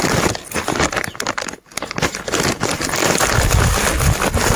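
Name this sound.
plastic bag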